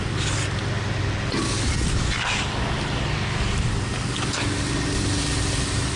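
Raw steaks being laid on the hot grate of a charcoal-fired Weber Little Smokey grill: three sharp clicks as they go down, then a steady sizzling hiss once the first one hits. A steady low hum runs underneath.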